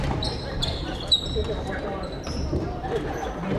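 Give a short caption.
Badminton rackets striking shuttlecocks in irregular sharp clicks, with short high squeaks of court shoes on a wooden gym floor, echoing in a large hall over a murmur of players' voices.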